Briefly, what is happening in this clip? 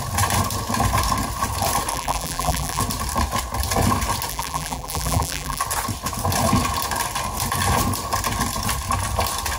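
A flat spreader scraping and smearing wet acrylic paint around a round canvas.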